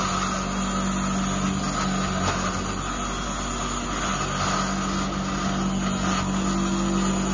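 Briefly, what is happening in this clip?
Bench grinder running with a wire wheel fitted, its motor humming steadily, as a cast aluminium piece is pressed against the spinning wire brush to clean and polish it; the level swells and dips a little as the piece is worked against the wheel.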